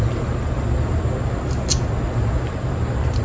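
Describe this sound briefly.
Small, irregular metal clicks and taps of a screwdriver on the parts of a cassette recorder's tape transport mechanism.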